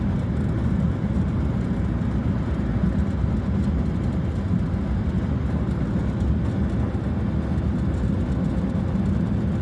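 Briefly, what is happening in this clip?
Moving vehicle's engine and road noise.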